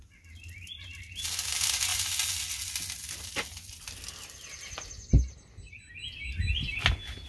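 A hiss lasting about two seconds, then a single loud thump about four and a half seconds in, typical of an insulated metal smoker door being shut; birds chirp faintly around it.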